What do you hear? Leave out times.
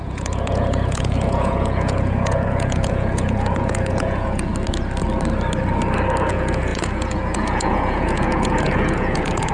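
Rain ticking and pattering over the low rumble of a Boeing 737-800's CFM56 turbofans at taxi power.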